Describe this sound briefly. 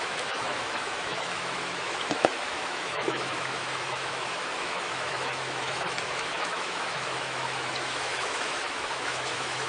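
A creek rushing steadily, an even wash of water noise that does not change. A few sharp knocks stand out.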